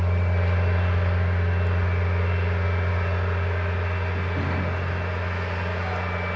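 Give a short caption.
An engine running steadily with a low, even drone and no change in speed, most likely the construction machinery working the steel.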